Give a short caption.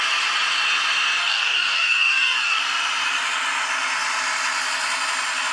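Piko V 200 model locomotive running along the track: a whine from its motor and gears that drifts gently up and down in pitch, with the wheels rattling over the rails.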